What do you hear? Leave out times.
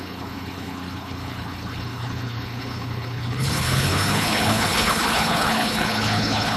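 Unimog 404's petrol straight-six running after a carburetor rebuild.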